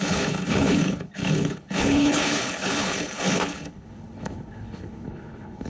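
Handheld power driver running in several bursts with its motor pitch rising and falling, driving the sheet metal screws into the catch-can mounting bracket. It stops about four seconds in, and a light click follows.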